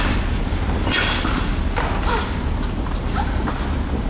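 Taekwon-do pattern movements: a few sharp swishes and snaps of the uniforms with thuds of feet on the mat, the loudest about a second in.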